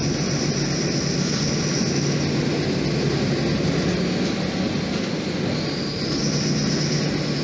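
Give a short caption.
Mercedes-Benz OF-1724 Bluetec 5 bus's diesel engine running on the move, heard from inside the bus.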